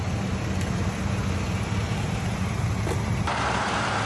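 A pickup truck's engine idling close by, a steady low rumble. About three and a half seconds in, the sound changes abruptly to a brighter, steady hiss of road noise.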